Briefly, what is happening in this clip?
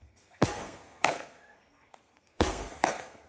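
A 49-shot fireworks cake firing shell after shell.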